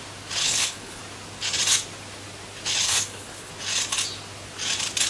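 Scissors snipping through fabric, cutting out a circle with short, even snips about once a second.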